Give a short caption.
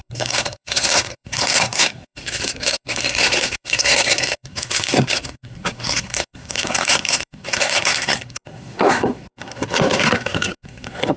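Plastic and paper snack packets crinkling and rustling as they are handled and set into clear acrylic organizer bins, with many short clacks and knocks in quick, uneven succession.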